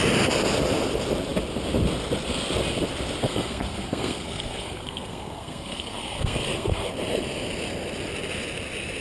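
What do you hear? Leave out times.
Wind buffeting the microphone.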